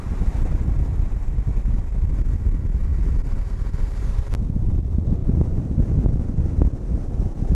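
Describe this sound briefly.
A boat under way: the Honda 150 four-stroke outboard running at speed over water rushing past the hull.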